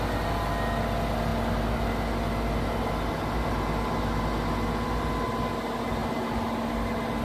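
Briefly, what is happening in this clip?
Mercedes-Benz Actros 3236 K concrete mixer truck's V6 diesel engine idling steadily, with a steady drone of several held tones.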